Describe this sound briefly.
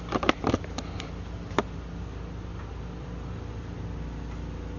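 A steady mechanical hum made of several fixed low tones, with sharp clicks and clinks scattered through it.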